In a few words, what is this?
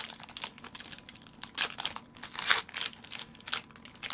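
foil wrapper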